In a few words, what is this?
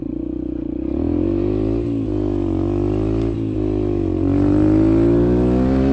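dirt bike engine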